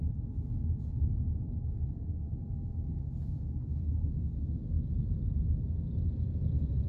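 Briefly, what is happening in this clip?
Cabin noise of a 2022 Toyota Avanza 1.3 with CVT on the move: a steady low rumble of road and engine.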